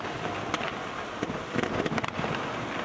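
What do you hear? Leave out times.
Fireworks display.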